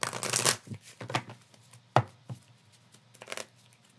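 A deck of tarot cards being shuffled by hand: a rustling run of cards sliding through the hands in the first second, then a few short flicks and clicks, with one sharp click a little after two seconds in.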